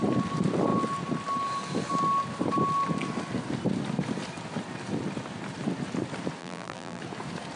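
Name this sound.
footsteps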